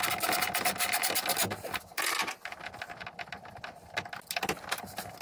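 Ratchet wrench clicking rapidly as a nut is backed off, then slower, scattered clicks. A short, loud noise cuts in about two seconds in.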